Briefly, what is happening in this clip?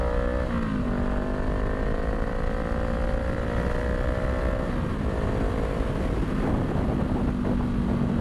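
Honda CBR500R's parallel-twin engine under way.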